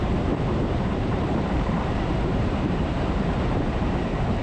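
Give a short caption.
ÖBB 4024 Talent electric train running along the track while slowing from about 90 to 70 km/h: a steady rumble of wheels on rail mixed with wind noise on the microphone.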